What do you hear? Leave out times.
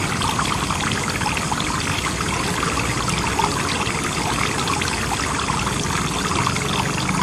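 Many thin streams of water falling from the holes of an upturned plastic flower pot and splashing into a plastic basin below: a steady patter and trickle of a small homemade fountain.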